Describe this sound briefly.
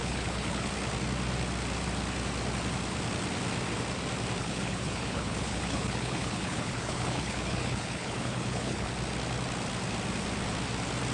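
Avro Lancaster bomber's Rolls-Royce Merlin V12 piston engines running steadily on the ground, the aircraft standing still, with a low, even propeller drone.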